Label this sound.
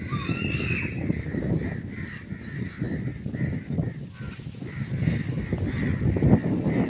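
bird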